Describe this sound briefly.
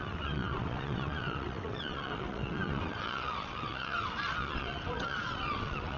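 A flock of gulls calling, many short sliding cries overlapping, over a low rumble.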